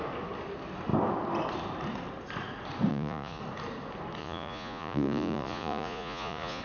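Table tennis rally drill: celluloid-type balls clicking off rackets and the table, with heavier thuds about every two seconds, over the steady background noise of a large hall.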